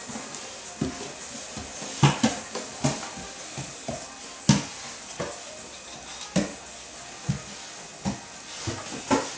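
Irregular soft thumps and pats of a toddler's bare hands and feet on wooden stair treads as she crawls up the stairs, roughly one or two knocks a second.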